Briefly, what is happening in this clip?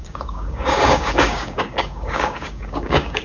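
A person chewing saucy cooked enoki and oyster mushrooms, with many quick, irregular wet mouth clicks and smacks.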